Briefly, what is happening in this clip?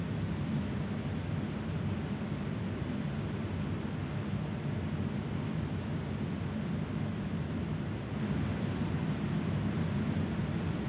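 Passenger ferry under way.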